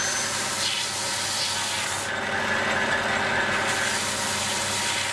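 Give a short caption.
Performance Power Tools belt-and-disc bench sander running with a steady motor hum.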